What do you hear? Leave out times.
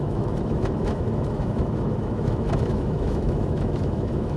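Jeep driving on a gravel dirt road: steady engine and tyre noise with a few light knocks.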